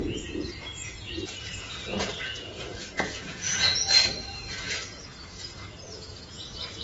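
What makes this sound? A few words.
bird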